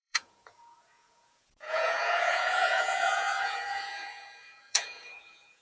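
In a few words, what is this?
heat gun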